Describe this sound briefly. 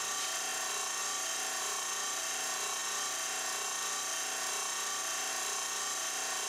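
A motor-driven machine running steadily, an even whirring hum that does not change.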